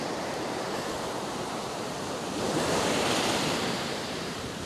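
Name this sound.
ocean surf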